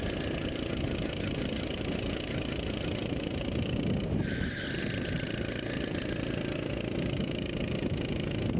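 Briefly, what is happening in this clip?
Sodi SR4 rental kart's four-stroke single-cylinder engine heard from on board at racing speed, running hard and briefly easing off and picking up again several times through the corners.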